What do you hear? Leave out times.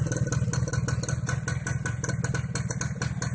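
Yamaha F1ZR's 110cc two-stroke single-cylinder engine idling through its chrome muffler, with a rapid, even exhaust beat.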